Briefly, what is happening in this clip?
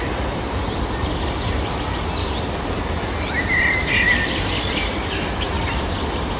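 Small songbirds singing, with repeated high trills and chirps, over a steady low rumble of outdoor background noise.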